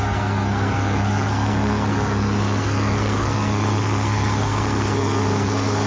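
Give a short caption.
Caterpillar D6R XL bulldozer's diesel engine running steadily under load as the blade pushes a pile of soil.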